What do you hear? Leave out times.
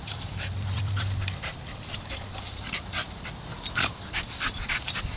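A dog panting and nosing a brick about on dirt, with many scattered light clicks and scrapes.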